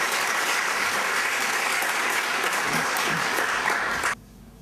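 Audience applauding, dense clapping that stops abruptly about four seconds in.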